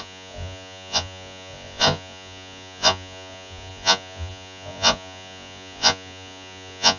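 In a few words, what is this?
wall clock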